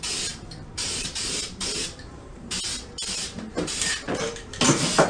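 Aerosol spray can of gray etching primer hissing in a series of short bursts with brief pauses between them, the light passes of a fog coat on motorcycle engine cases.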